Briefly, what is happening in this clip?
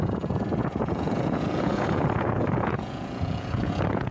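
Wind rushing and buffeting over the microphone of a moving motorcycle, with the bike's engine running underneath. It gets much louder a moment in, as the motorcycle pulls away and picks up speed.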